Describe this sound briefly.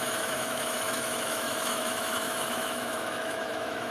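An end mill cutting welded aluminium on an engine crankcase, a steady machining hum as the weld build-up is resurfaced flat.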